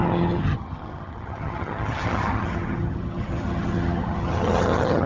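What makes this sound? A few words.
car engine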